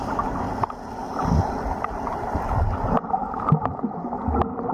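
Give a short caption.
Muffled underwater sound picked up by a camera in a waterproof housing: water sloshing and gurgling against it, with scattered clicks and low knocks from the housing being moved.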